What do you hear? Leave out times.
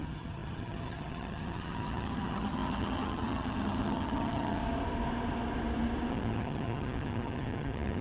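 NS Plan V (Mat '64) electric multiple unit pulling away, its traction motor whine rising steadily in pitch over the rumble of wheels on track.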